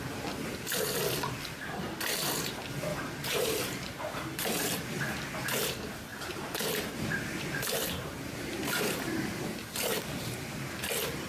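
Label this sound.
hand milking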